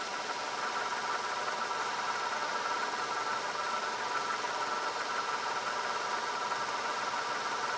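Metal lathe running steadily under power, a constant machine whine with several high steady tones.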